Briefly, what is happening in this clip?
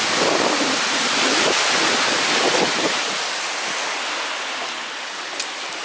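Baltic Sea surf washing ashore.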